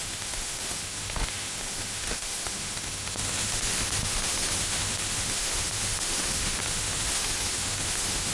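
Hiss and crackle of an old film soundtrack over a low steady hum, with scattered faint clicks. The hiss grows brighter about three seconds in.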